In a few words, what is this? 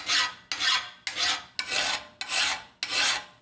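file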